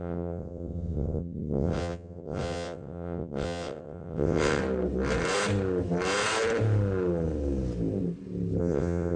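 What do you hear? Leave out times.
Toyota Wigo's engine revving through an aftermarket full exhaust system, heard at the tailpipe.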